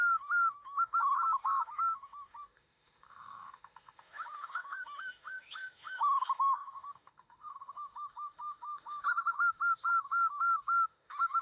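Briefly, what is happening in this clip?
Several zebra doves (perkutut) cooing and answering one another, their quick rippling coo phrases overlapping almost without a break.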